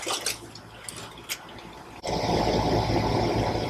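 A few faint handling ticks, then a steady low hiss that starts abruptly about two seconds in.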